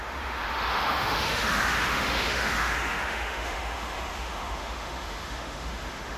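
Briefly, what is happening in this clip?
A car passing by on the road.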